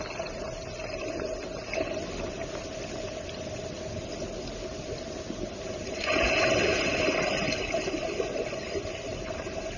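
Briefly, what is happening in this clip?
Muffled rush of moving creek water heard through a submerged camera.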